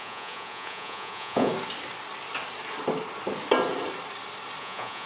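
Chopped onions sizzling as they fry in fat in a large aluminium stockpot, a steady hiss broken by a few short scrapes of the spatula against the pot.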